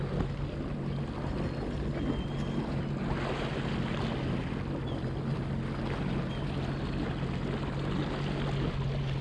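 2021 Sea-Doo FishPro jet ski under way, its three-cylinder four-stroke engine running at a steady pitch beneath the rushing, splashing water of the jet wake churning behind the stern.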